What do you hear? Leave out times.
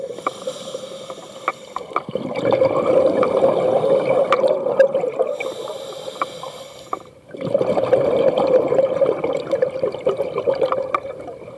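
Scuba diver breathing through a regulator underwater.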